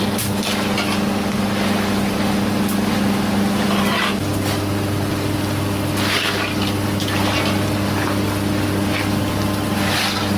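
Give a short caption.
Rice crackers deep-frying in a wide pan of hot oil with a steady hiss, over a constant low hum. Now and then a metal slotted ladle scrapes and knocks against the pan and pots as the crackers are scooped out.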